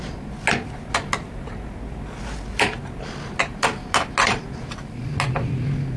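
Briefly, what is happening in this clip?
Knife blade clicking against a glass cutting board while cutting fish into chunks: about a dozen faint, sharp clicks at uneven intervals.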